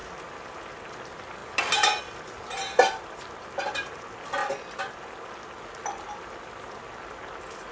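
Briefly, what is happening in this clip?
Thick tamarind gravy with okra boiling in a pan, bubbles bursting over a steady faint hiss.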